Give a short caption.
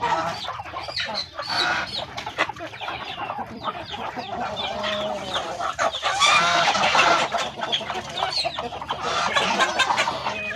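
A flock of chickens clucking and calling continuously.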